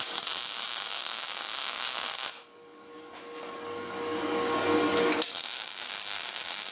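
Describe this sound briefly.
MIG welder striking two tack welds on steel rod.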